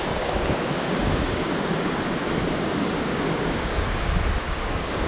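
Steady rush of a small mountain stream running over rocks, with strong gusty wind buffeting the microphone in uneven low rumbles.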